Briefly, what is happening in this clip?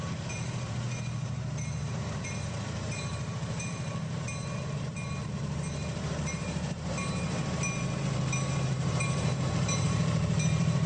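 HO scale model diesel locomotives running with a freight train, a steady low rumble.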